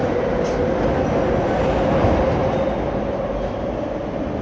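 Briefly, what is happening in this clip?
Moscow Metro train noise.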